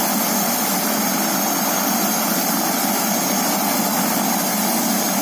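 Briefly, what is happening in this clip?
Turbine helicopter running on the ground with its main rotor turning: a loud, steady turbine whine over the rush of the rotor blades.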